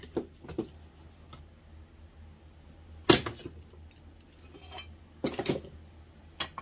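Scattered metallic clinks and knocks from hand tools and a thick aluminum sheet handled on a wooden workbench. The loudest comes about three seconds in, with a quick cluster of them a couple of seconds later.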